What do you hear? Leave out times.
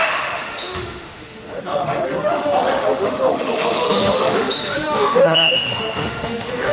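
Basketball game in a reverberant gym: the ball dribbled and bouncing on the hardwood floor, sneakers squeaking, and players calling out indistinctly.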